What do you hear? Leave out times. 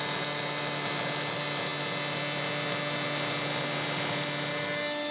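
Router table running a top-bearing pattern bit, cutting the edge of a curved wooden cot leg as it is fed along the pattern: a steady high-pitched machine whine with cutting noise.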